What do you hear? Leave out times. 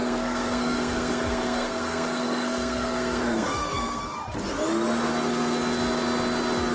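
Dedra 1900 W electric pressure washer's motor and pump running under load while spraying, in two runs.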